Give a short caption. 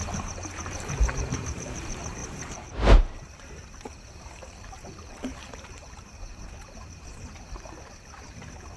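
Small lake waves lapping and trickling against the shore, a soft even wash with a steady high-pitched pulsing tone running underneath.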